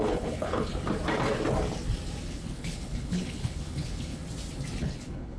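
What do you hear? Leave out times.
Kitchen tap running into a sink.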